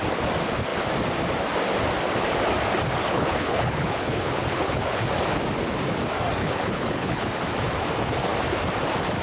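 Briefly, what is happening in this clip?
River rapids rushing over rocks: a loud, steady roar of whitewater.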